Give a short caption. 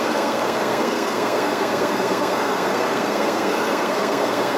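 Metal-turning lathe running steadily, its gears and motor giving an even mechanical hum of many steady tones while a pin is turned.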